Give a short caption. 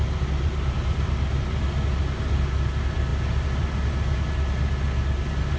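Tour helicopter's engine and rotor heard from inside the cabin in flight: a loud, steady low drone with faint steady whining tones above it.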